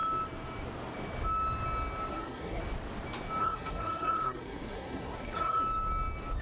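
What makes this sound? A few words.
reversing alarm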